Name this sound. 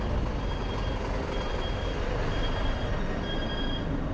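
truck beeper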